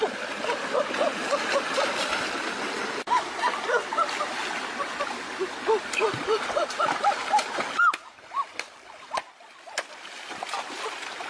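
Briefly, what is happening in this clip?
Shallow rocky stream rushing, with splashing as hands thrash and grope in the water.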